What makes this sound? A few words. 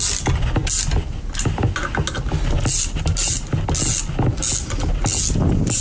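ratchet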